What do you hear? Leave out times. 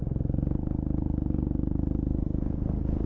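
Royal Enfield Himalayan's single-cylinder engine running loud through a Red Rooster aftermarket exhaust with its dB killer removed, under way on the road. Its note shifts several times as the throttle changes.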